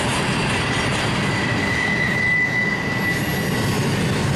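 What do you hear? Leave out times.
Freight train of double-stack container cars rolling past on curved track: a steady loud rumble and rattle of wheels on rail.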